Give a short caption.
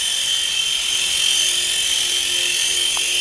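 A small electric coaxial RC helicopter's rotors and motors give a steady high whine that wavers in pitch as it flies.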